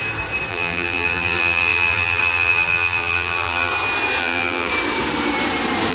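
Airbus A310 twin-engine jetliner taking off at full thrust. The jet engines run with a steady high whine over the noise, loudest a couple of seconds in, and the whine sinks slowly in pitch near the end as the plane climbs away.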